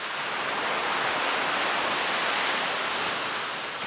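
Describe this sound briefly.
A small wave breaking and washing up a sandy beach.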